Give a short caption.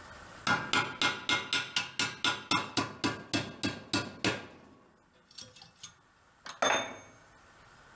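Hammer tapping on steel: scattered single strikes.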